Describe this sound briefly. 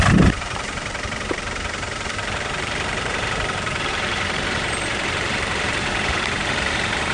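Land Rover Discovery's 200Tdi four-cylinder turbodiesel running at low revs as it crawls down a steep track.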